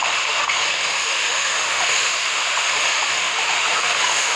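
Water hissing and bubbling steadily in a hot aluminium wok of fried onions in oil, just after being poured in, as it is stirred with a wooden spoon.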